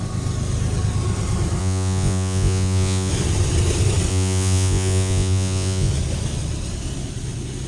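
Diesel locomotives of a freight train passing close by: a low engine rumble with wheel and rail noise that swells to a peak about halfway through, then eases off as the cars behind roll past.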